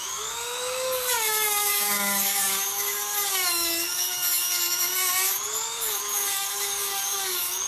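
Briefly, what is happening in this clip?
Corded Dremel rotary tool with a cutting wheel whining at high speed as it cuts into the bead of an ATV tire at the steel rim. Its pitch sags briefly early on.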